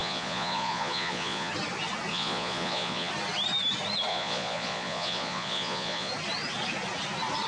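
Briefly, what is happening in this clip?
Male oriental magpie-robin (kacer) singing.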